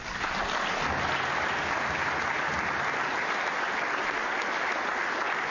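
Audience applauding, breaking out at once and holding steady.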